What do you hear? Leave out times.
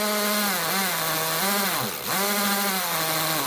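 Cordless drill motor running at speed as its bit cuts through a plastic container lid, with the scrape of the cutting.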